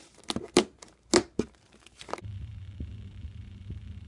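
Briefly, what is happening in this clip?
Slime being pressed and worked by hand, giving rapid sharp pops and crackles in four spells with short pauses between.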